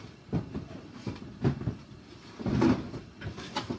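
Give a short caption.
Boxes being handled and set back upright after toppling over: irregular knocks and taps with light rustling in between.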